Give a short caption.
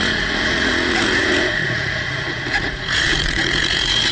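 Motocross dirt bike engine heard from an onboard camera, revving up and falling back again and again as it rides the track, with wind and rush noise on the microphone.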